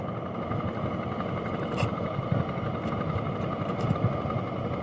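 Steady running of a distant engine across the harbour, with a few light clicks about two and four seconds in.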